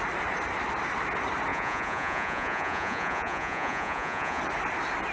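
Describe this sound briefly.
A dense chorus of frogs calling together, heard as a continuous, unbroken din.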